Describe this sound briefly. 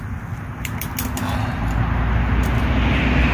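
A motor vehicle passing on a nearby road.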